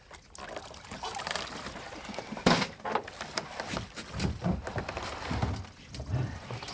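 Water splashing and sloshing as a very large sturgeon, over a hundred pounds, is hauled out of the water over the side of a boat, with irregular knocks and bumps against the hull and deck; a sharp knock about two and a half seconds in.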